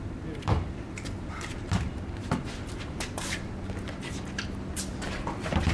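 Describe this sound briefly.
A basketball bouncing on a concrete court.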